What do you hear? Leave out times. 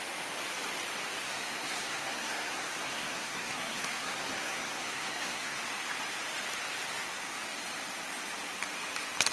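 Steady rolling hiss of a model train running along its track.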